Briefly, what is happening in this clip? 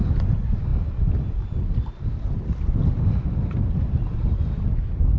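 Wind buffeting the microphone on an open boat deck at sea, a steady low rumble.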